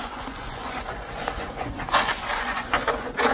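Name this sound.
canvas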